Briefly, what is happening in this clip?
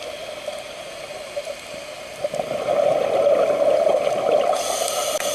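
Scuba diver breathing through a regulator underwater.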